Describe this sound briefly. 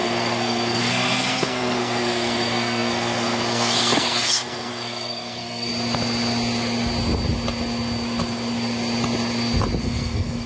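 Bissell upright vacuum cleaner running steadily over carpet.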